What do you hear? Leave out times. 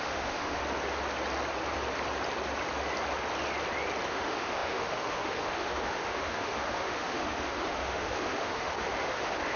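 Waterfall cascading, a steady unbroken rush of water with a low rumble underneath.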